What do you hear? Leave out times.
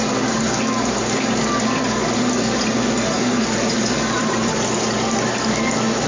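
Steady trickling and splashing of circulating water in a saltwater aquarium, with a faint low hum from its pump or filter.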